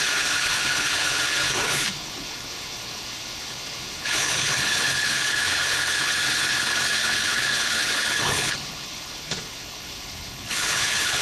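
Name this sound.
drill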